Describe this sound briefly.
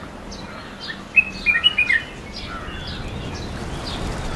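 Birds chirping over a steady background noise.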